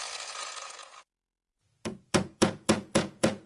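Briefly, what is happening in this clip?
Construction noise.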